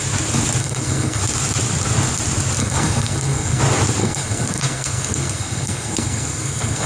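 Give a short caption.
Wood burning in a wood stove, crackling and popping.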